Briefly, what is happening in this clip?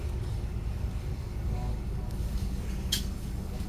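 Inside the cabin of a VDL Citea XLE-145 city bus on the move: steady low rumble from its 8.7-litre Iveco Cursor 9 diesel engine and the road.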